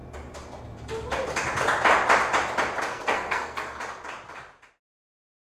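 A few people clapping by hand: it starts thinly, swells to a peak about two seconds in and dies away, stopping just before five seconds.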